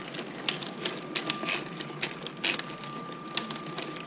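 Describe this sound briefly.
LEGO TEE model train passing close by on plastic track.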